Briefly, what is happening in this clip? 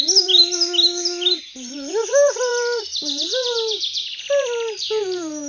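A voice humming a wandering tune in several long held notes that slide up and down, over a steady background of recorded birdsong chirping.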